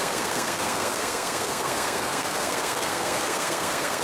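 Small mountain creek rushing over a rocky bed and small cascades: a steady, even rush of water.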